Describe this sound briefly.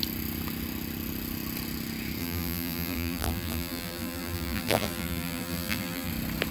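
Engine idling steadily, a low even hum with a few faint clicks over it.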